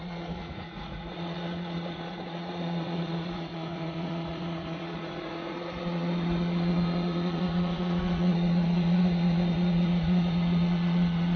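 Honda CBR650R inline-four engine running at steady revs on the move, with wind buffeting the microphone. It gets louder about five and a half seconds in, and its pitch drops near the end as the revs come down.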